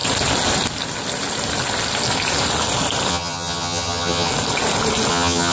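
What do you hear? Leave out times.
Ajwain (ova) leaf bhaji, batter-coated leaves, sizzling in hot oil in a kadai: a steady hiss with small scattered pops.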